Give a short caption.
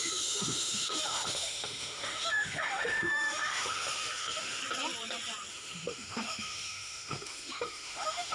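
Ensabi greens with garlic and dried anchovies sizzling in hot oil in a wok, stirred and turned with a wooden spatula that scrapes and knocks against the metal.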